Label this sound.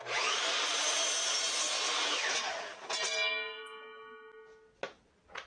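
power saw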